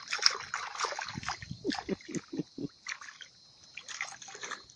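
Fish thrashing and splashing in a cast net as it is dragged through shallow water, with irregular splashes and sloshing. About one and a half seconds in comes a quick run of about five short, low pulses.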